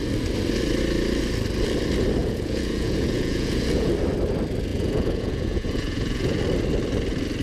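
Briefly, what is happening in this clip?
Dirt bike engine running as it is ridden along a dirt trail, heard from the bike itself, its pitch shifting with the throttle.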